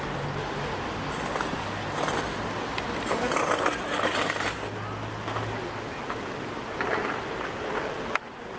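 Outdoor town-square ambience: a steady noisy hiss over a faint low hum, with a few brief louder rushes of noise and one sharp click about eight seconds in.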